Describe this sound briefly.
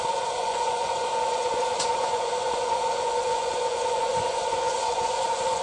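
Hot-air popcorn popper running steadily as it roasts coffee beans, its blower fan giving a loud rushing noise with a constant two-note hum.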